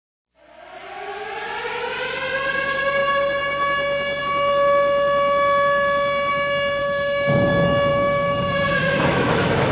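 A siren winding up in pitch over about two seconds and then holding one steady wail. About three quarters of the way through, a loud deep rumble comes in and the siren fades under it.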